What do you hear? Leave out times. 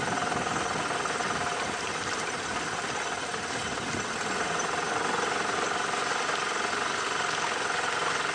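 A boat engine running steadily at idle.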